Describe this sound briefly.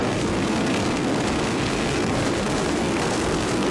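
Wind buffeting the microphone on a Honda motorcycle moving at road speed, over the engine's steady running.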